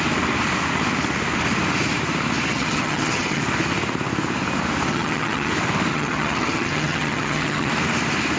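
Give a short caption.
UH-60 Black Hawk helicopters running close by, their twin turboshaft engines and main rotors making a loud, steady whine and rotor noise.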